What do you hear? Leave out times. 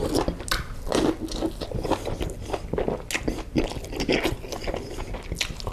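Close-miked chewing of pizza: irregular small crisp crunches and mouth clicks, scattered all through.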